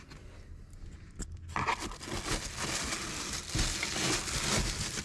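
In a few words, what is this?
plastic wrap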